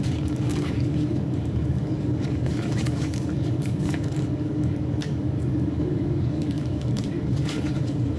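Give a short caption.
Light clicks and rustles of a paper sticker sheet being handled while a sticker is picked loose, over a steady low hum.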